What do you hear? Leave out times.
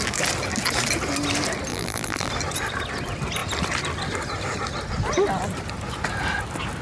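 Leashed dogs moving about on an asphalt path: scattered clicks and jingles of collar chains and leash clips, with footsteps on the pavement.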